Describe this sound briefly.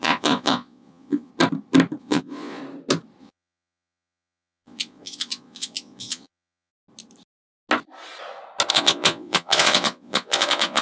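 Small magnetic balls clicking and snapping together as strips of them are joined and set down on a table.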